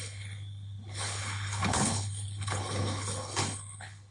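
Freezer door being shut, with one sharp thud about two seconds in and a lighter knock later.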